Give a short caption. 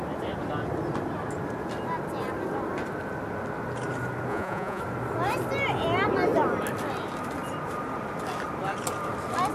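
Jet engines of a Boeing 767-300 freighter rumbling steadily during its landing rollout.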